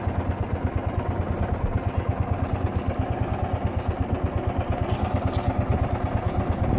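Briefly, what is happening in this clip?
Small boat's motor running steadily with a rapid, even low putter.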